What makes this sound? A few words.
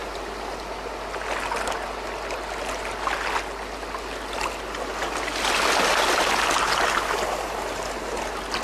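sea waves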